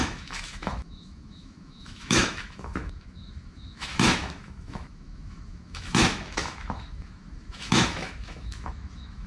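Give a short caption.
A youth player's baseball bat hitting softly tossed balls in steady batting practice.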